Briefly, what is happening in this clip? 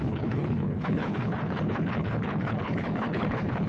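Rapid gunfire from an aerial battle over the steady drone of aircraft piston engines.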